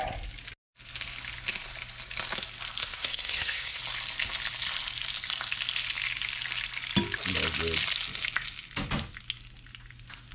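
A grouper cheek sizzling in a skillet of melted butter and vegetable oil, a steady crackling hiss with a few clicks and scrapes of a spatula against the pan. The sizzle starts about half a second in and eases off near the end.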